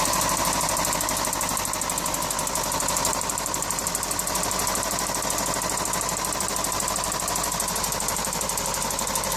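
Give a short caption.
Detroit Diesel 8.2-litre V8 diesel engine of a 1985 Chevrolet C70 truck idling steadily.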